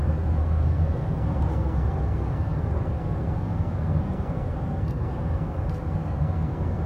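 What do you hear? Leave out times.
Steady low engine and road drone inside a vehicle cabin at highway speed, with a few faint, light ticks scattered through it. The clip is offered as an example of engine ping (detonation, spark knock) under load.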